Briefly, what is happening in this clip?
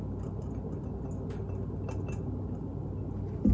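Spatula scraping butter out of a ceramic dish into a stainless steel mixing bowl, with light scrapes and clinks.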